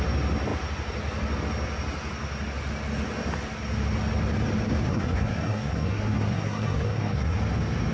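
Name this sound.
ferry engine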